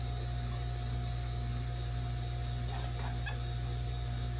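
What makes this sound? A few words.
hum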